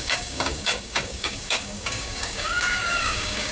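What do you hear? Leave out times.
Cumin seeds and onions sizzling in hot oil in a steel kadhai.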